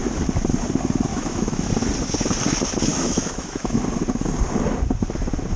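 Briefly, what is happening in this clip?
Wind buffeting a helmet- or body-worn action camera's microphone during a ski descent: a steady, fluttering low rumble, with skis scraping over groomed snow underneath.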